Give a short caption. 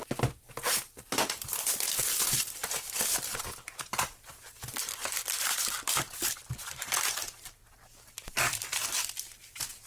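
Plastic shrink-wrap on sealed trading-card boxes being torn open and crumpled by hand, in irregular crinkling bursts, with a few sharp knocks of the cardboard boxes being handled.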